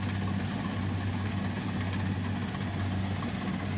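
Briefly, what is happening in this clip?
Farm diesel engine running steadily, with a low, even beat.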